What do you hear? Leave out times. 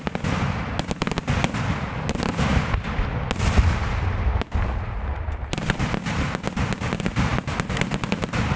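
Daytime fireworks: a rapid, near-continuous barrage of aerial shell and firecracker bangs.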